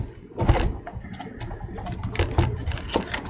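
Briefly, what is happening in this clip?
Scattered clicks and light knocks as a computer motherboard is picked up, turned over and set down on a silicone work mat, over a faint low steady hum.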